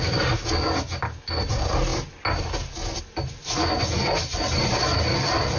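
Stone pestle grinding garlic and salt in a stone mortar: a gritty rubbing and scraping, worked in strokes with brief breaks about once a second.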